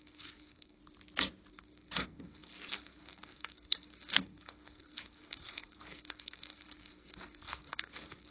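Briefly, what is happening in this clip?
Slime being squeezed, kneaded and stretched by hand, giving off irregular sticky crackles and little pops as air pockets burst.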